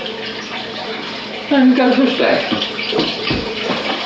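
Water running steadily, with a voice breaking in briefly around the middle.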